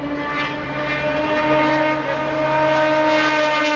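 Race car engine at high revs passing at speed, its pitch sliding down near the end as it goes by.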